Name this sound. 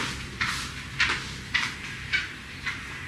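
handling noise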